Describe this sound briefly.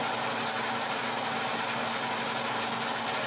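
Metal-working lathe running steadily with a constant hum.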